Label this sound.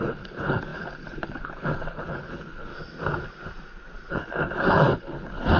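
water lapping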